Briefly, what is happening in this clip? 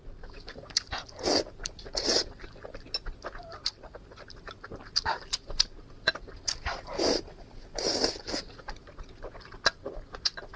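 Close-miked mukbang eating: wet chewing and quick lip-smacking clicks throughout.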